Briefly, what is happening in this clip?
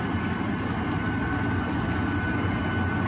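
Meat frying in hot lard in a clay cazuela on a gas burner: a steady sizzle, with a faint steady high tone underneath.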